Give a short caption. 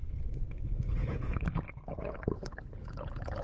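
Water gurgling and sloshing with scattered clicks over a low rumble.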